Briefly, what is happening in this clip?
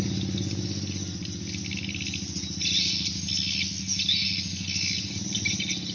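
A flock of swiftlets giving dense, rapid high twittering chirps throughout.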